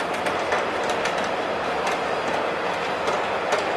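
Small irregular clicks and rattles of cable plugs and wires being handled and pushed into the back-panel terminals of a karaoke amplifier, over a steady background hiss.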